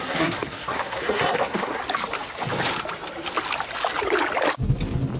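Water lapping and trickling against the hull of a small boat moving through still swamp water. A little over four and a half seconds in, it cuts abruptly to a steady low rumble.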